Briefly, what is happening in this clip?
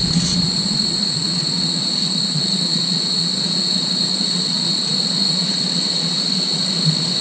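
Steady, unbroken high-pitched trilling of crickets or similar insects, with a low steady hum beneath.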